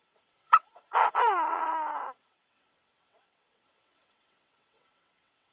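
Chinese francolin calling: a short sharp note about half a second in, then one harsh call of about a second whose pitch falls.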